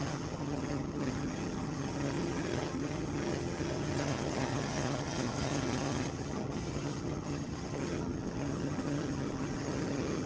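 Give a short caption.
Sportsman dirt late model race car's engine heard from inside the cockpit, running hard at racing speed.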